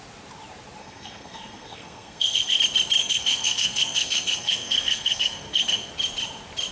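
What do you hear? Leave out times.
A bird calling close by.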